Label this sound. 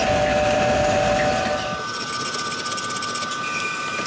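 workbench handling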